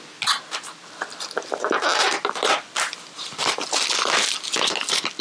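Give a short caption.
Plastic wrapping and a cardboard eyeshadow-palette box being handled, crinkling and rustling in a run of irregular crackles.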